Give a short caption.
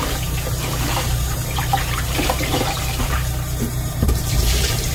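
Kitchen tap running into a stainless steel sink.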